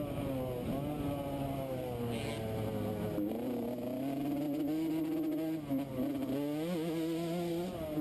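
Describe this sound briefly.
Yamaha YZ125 two-stroke single-cylinder dirt bike engine, close up, revving hard and falling off over and over as the bike accelerates, shifts and slows around a motocross track, the pitch climbing and dropping several times.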